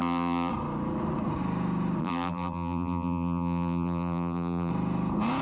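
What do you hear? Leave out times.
Ford Mustang Shelby GT350's 5.2-litre flat-plane-crank V8 running loud through a straight-piped exhaust with long-tube headers, heard close at the tailpipe while driving. The engine note rises and falls under throttle.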